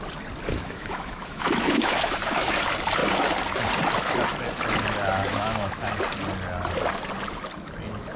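Legs splashing through shallow seawater while wading out, starting about one and a half seconds in with a run of quick sloshes. A low hum joins briefly in the middle.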